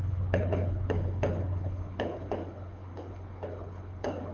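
Stylus tip tapping and scraping faintly on the glass of an interactive whiteboard screen while handwriting, in about nine irregular light taps, over a steady low electrical hum.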